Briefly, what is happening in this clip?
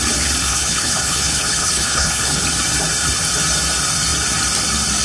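Bathroom sink tap left running: a steady stream of water into the basin.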